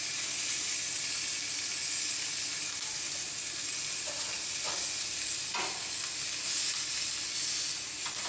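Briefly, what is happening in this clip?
Swordfish steaks sizzling on a hot gas barbecue grill.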